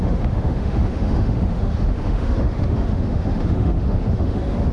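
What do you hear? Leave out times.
Wind buffeting the microphone of a camera on a moving vehicle: a steady, loud low rumble.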